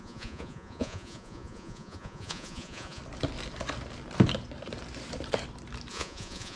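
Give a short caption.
Packaging being handled and unwrapped.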